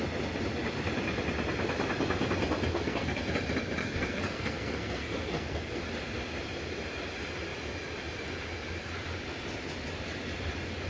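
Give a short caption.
Freight train behind two ÖBB electric locomotives passing close by, a long line of open freight wagons rolling past with the steady clatter of wheels on the rails.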